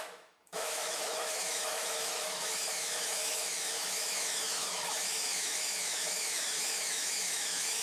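Ninja Mega Kitchen System 1500-watt blender kicking on suddenly about a second in on the pulse setting and running steadily, chopping up carrots, spinach and ice cubes.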